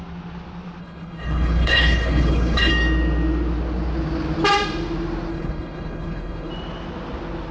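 A motor vehicle's engine rumbles close by, rising sharply about one and a half seconds in, with three short honks of its horn, the last and loudest near five seconds in.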